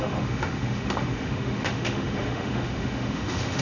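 Supermarket ambience: a steady low hum with faint background voices, broken by a few sharp clicks and knocks, several of them close together near the end.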